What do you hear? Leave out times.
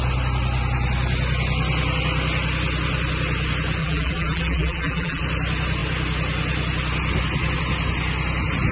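A heavy engine running steadily at an even speed, driving a grain auger that pours soybeans into an air seeder's tank. A low hum sits under a steady rushing hiss throughout.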